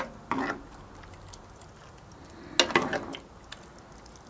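A ladle knocking and scraping against a cast-iron Dutch oven as thick stew is scooped out. The sound comes in two short bouts of clinks, one just after the start and a longer one about three seconds in.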